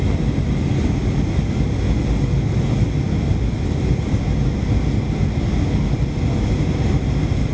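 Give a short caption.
Steady cabin noise inside a Boeing 737-800 seated by the wing: the CFM56-7B turbofan engines and the rush of airflow make an even low rumble with faint steady tones over it, the aircraft on its approach to land.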